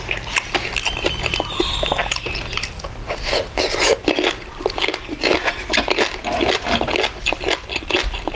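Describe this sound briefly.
A person chewing and eating bamboo-shoot salad close to the microphone: a steady run of quick wet clicks and crunching mouth sounds.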